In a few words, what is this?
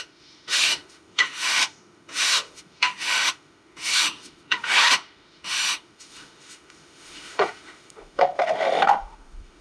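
whetstone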